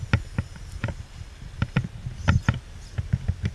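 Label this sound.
RC crawler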